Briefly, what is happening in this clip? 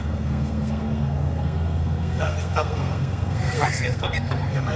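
Car engine and road noise heard from inside the cabin while driving, a steady low rumble.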